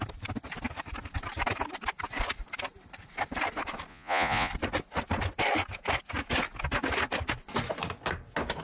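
Loose screws rattling and clinking as they are handled and sorted into the small plastic bins of a Milwaukee Packout organizer, a rapid, irregular run of small clicks, with the bins knocking against each other.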